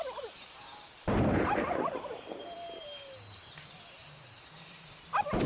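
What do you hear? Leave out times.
Turkey gobbling among woodland birdsong, with three loud sudden bangs.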